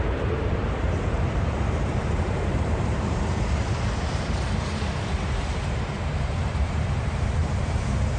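Airbus A380-800's jet engines during the landing rollout: a steady low rumble with no clear events, mixed with wind noise on the microphone.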